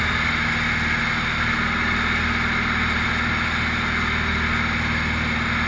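Grob light aircraft's piston engine and propeller running at a steady drone, heard from inside the cockpit during aerobatic manoeuvres.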